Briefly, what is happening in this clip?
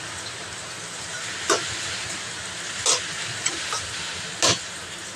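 A metal spoon clicks against a stainless steel tray while spreading and pressing sticky rice: about six sharp ticks at uneven intervals.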